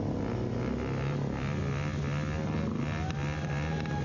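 Motorcycle engines running at a steady pitch. A thin steady high tone joins about three seconds in.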